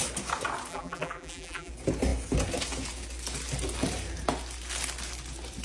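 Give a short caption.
Cardboard shipping box being handled and opened: irregular rustling, crinkling and light knocks of cardboard and packaging.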